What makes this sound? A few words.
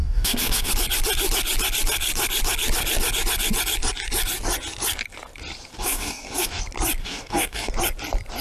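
hand saw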